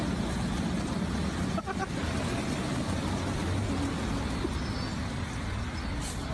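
Automatic car wash gantry running, its large rotary brushes spinning with a steady mechanical noise.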